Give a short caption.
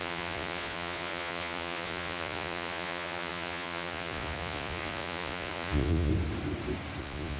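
Steady rain hissing.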